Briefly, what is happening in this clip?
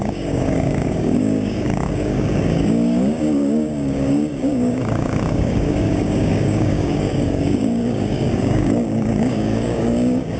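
Husqvarna TE 250 enduro motorcycle engine heard close up from the bike, revving up and down continuously as it is ridden over a rough dirt trail, with brief throttle-offs a few times.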